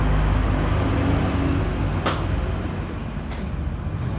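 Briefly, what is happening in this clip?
Avian Brands paint mixing machine running, spinning a can of paint to blend the tint: a steady motor hum and rumble.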